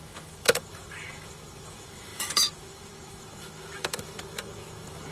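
A metal hive tool and wooden hive boxes knocking and clinking as a beehive's top box is worked loose and lifted off: a sharp knock about half a second in, a quick cluster of ringing clinks near the middle, and a few lighter knocks later, over a faint steady hum.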